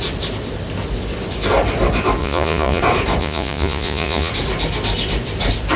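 Pastel pencil scratching on Pastelmat paper: faint, short, quick strokes starting about two seconds in, with one firmer stroke near the end.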